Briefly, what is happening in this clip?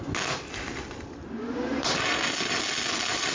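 Flux-core wire-feed welding arc from a Yeswelder DP200 laying a bead on an old steel file.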